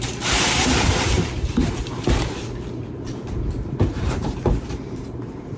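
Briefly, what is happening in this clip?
Packaging being handled.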